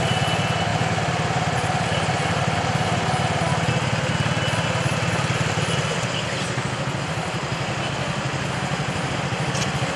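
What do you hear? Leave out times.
Town street traffic.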